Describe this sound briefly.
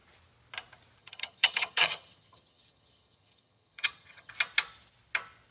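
Steel hub bolts clicking and clinking against the steering knuckle as they are pushed through and started by hand. The sound comes in several short, irregular bursts.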